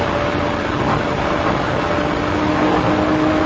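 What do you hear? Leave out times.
Police cruiser travelling at about 124 mph: steady, loud road and wind noise with engine drone, heard from the dashcam inside the car, with a steady whine over it.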